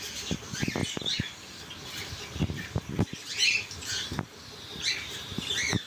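Caged cockatiels and other pet birds chirping and squawking in short calls, several times, over scattered clicks and knocks from handling in the aviary room.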